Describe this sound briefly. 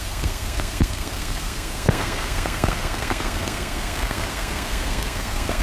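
Steady hiss of an old optical film soundtrack, broken by four sharp clicks spread over the first two-thirds, the last the loudest.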